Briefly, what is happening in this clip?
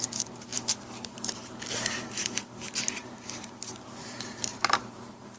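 A small plastic toy figure and its clear plastic packaging being handled: scattered light scratches, taps and rustles.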